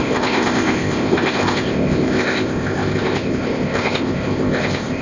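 Double-stack intermodal well cars rolling past at speed: a steady loud rumble of steel wheels on rail, with repeated clacks from the wheels and a faint high whine over the top.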